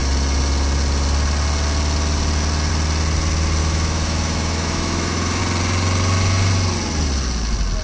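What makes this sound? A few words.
car engine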